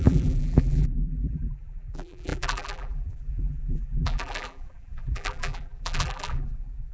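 Soundtrack of low throbbing pulses, about two a second, that stop about half a second in. A low rumble is left, with five short swishing bursts over it.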